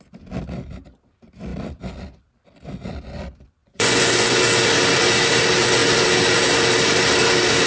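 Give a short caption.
A small metal pick scraping along a groove in wooden furniture in short, irregular strokes.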